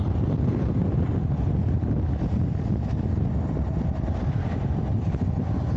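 Steady wind rumble buffeting a clip-on lapel microphone, with the road and engine noise of a moving vehicle underneath, as heard when riding along an open road.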